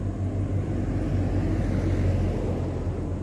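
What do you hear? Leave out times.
Road traffic on a city street.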